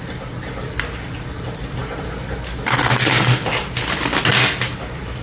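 A tarot deck being shuffled by hand: quiet at first, then a burst of shuffling about two and a half seconds in and a shorter one with a sharp slap of cards just before five seconds.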